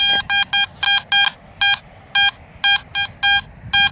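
Garrett AT Max metal detector sounding on a buried target: over a dozen short beeps at one pitch, in uneven runs, as the coil is swept back and forth over the spot. It is a repeatable signal, which the detectorist hears as 'a bit solid'.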